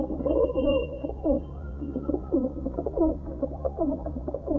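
Pigeons cooing, many calls overlapping and repeating, over a steady low hum.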